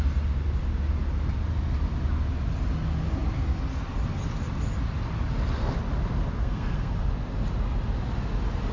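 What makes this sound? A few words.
traffic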